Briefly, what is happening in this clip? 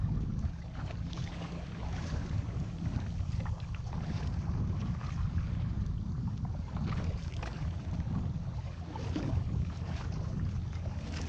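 Wind buffeting the microphone in a steady rumble, with water splashing and sloshing around a sea kayak.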